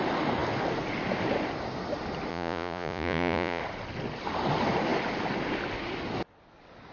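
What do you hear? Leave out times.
Small waves breaking and washing up a beach of small white pebbles.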